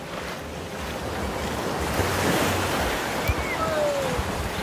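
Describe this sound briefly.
Surf washing onto a sandy beach.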